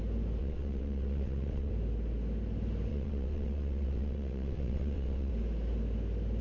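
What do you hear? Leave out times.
Steady drone of the Avro Anson's twin Armstrong Siddeley Cheetah radial engines, heard from inside the aircraft: a deep, even hum that holds one pitch throughout.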